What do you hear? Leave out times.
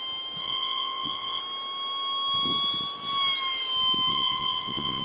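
Ultra-micro RC jet's electric ducted fan whining in flight.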